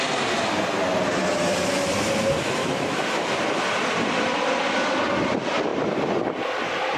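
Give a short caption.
Airbus A320neo jet airliner on final approach with gear down, passing low directly overhead.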